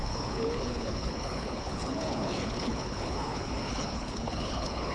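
Steady outdoor background noise: a low rumble under a constant high hiss, with faint distant voices.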